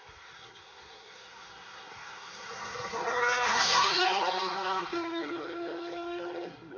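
Supercharged Kawasaki Ninja H2 inline-four at full throttle on a flyby. Its engine note climbs and grows louder as the bike approaches, then peaks and drops in pitch as it passes about three and a half seconds in. Two upshifts follow as it pulls away.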